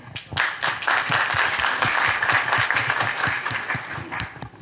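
Small audience applauding, many hand claps running together for about four seconds, then thinning to a few last claps near the end.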